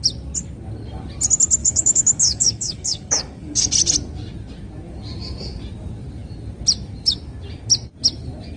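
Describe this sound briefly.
Sunbird (kolibri ninja) in a cage, calling in repeated short bursts of rapid, high chattering chirps, some runs longer and louder than others.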